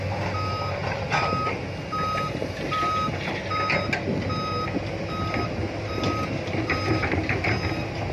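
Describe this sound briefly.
A heavy-equipment diesel engine runs steadily under load while an excavator digs and loads soil into a dump truck. A warning alarm beeps at an even, unbroken pace throughout. A few sharp knocks come from the bucket and the dumped soil.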